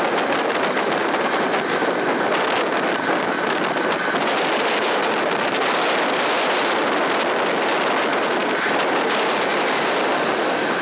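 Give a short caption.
Auto-rickshaw under way at speed: its small engine running, with wind and road noise buffeting the microphone in a loud, steady rush.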